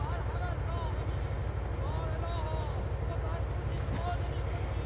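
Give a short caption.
Heavy missile launcher truck's engine running steadily: a low, even rumble, with faint voices over it.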